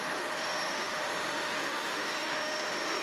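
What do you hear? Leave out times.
Vacuum cleaner running steadily, a constant whine over its noise.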